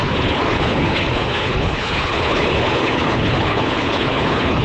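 Heavy wind-driven rain from a severe thunderstorm pounding on glass, a loud steady rushing roar with a low rumble of wind underneath.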